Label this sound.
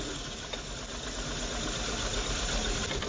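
scooter engine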